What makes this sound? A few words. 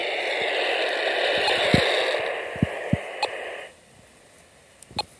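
radio receiver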